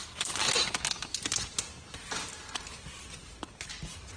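Foil trading-card pack wrapper crinkling and rustling as the cards are pulled out, dying down after about two seconds to faint handling of the card stack.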